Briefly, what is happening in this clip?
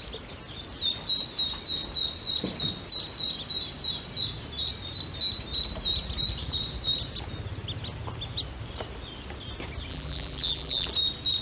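Ducklings peeping.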